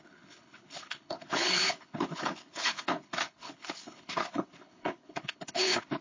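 Cordless drill-driver running in two short bursts with a thin whine, about one and a half seconds in and again near the end, the second driving a screw into a plywood saw guide. Between the bursts, plywood boards being handled knock and clatter on the wooden cutting table.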